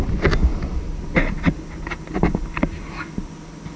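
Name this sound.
refrigerator door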